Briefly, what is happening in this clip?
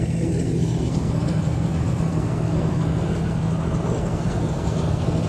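Kartar 4000 combine harvester running steadily, its diesel engine giving a deep, even drone.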